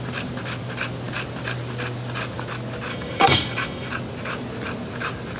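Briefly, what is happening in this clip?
Bulldog panting hard in a rapid, even rhythm of breaths.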